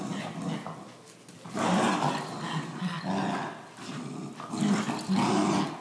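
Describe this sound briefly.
Small Coton de Tulear dogs growling in play while tugging on a toy, a string of short rasping growls.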